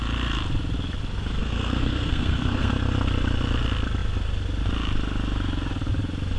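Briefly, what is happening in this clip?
Tao Tao TBR7 single-cylinder dual-sport motorcycle heard from the rider's seat on a dirt trail.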